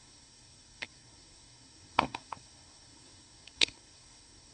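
Short sharp plastic clicks and taps from handling a plastic wristwatch and its packaging: one click about a second in, a quick run of three or four a little past two seconds, and one sharp click near four seconds.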